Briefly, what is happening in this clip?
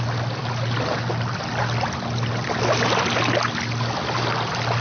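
Small sea waves lapping gently on a sandy, stony shore: soft, faint swells of rushing water.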